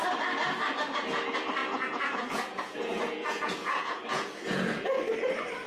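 Small white-and-tan terrier growling and barking in short bursts as it lunges at a lighter flicked in front of its face.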